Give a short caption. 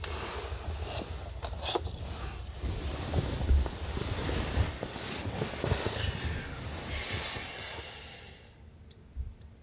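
Duvet and bedding rustling in irregular bursts as a person shifts and settles under the covers, with a few sharp clicks in between.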